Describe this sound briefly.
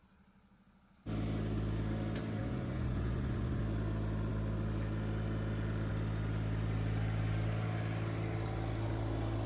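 Heavy diesel machine engine running steadily at a constant speed.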